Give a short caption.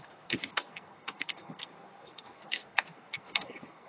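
Typing on a computer keyboard.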